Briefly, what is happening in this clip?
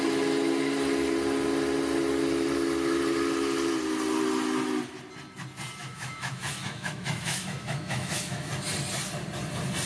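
Union Pacific 844, a 4-8-4 steam locomotive, sounding its steam whistle in four long blasts with short breaks, a chord of several notes.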